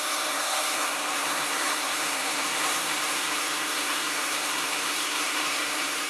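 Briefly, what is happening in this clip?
Woodland Mills HM122 bandsaw mill running.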